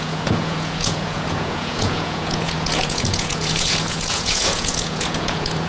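A few faint clicks, then a foil trading-card pack crinkling and tearing as it is ripped open, loudest about four seconds in.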